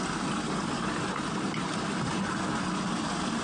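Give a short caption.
Water whirlpool churning and gurgling steadily down its central hole as a continuous rumble.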